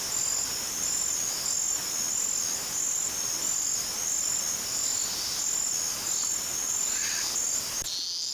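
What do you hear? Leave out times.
Insects calling.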